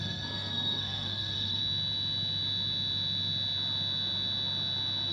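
DMG DMU 80T five-axis CNC machining centre running with its tool clear of the work: a steady high-pitched whine over a low hum.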